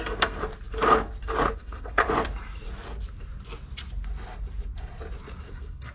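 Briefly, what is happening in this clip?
Steel square tubing and the sliding vise of a Yato abrasive cut-off saw being handled: irregular scrapes, rattles and clunks of metal on metal as the piece is set and the vise screw is turned, with the saw's motor off.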